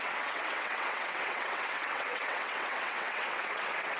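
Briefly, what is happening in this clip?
Audience applauding steadily, a hall full of clapping.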